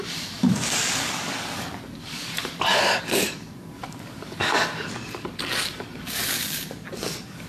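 A person's short, sharp, hissing breaths and sniffs, about six of them, through a mouth burning from extremely spicy noodles, with a low knock near the start.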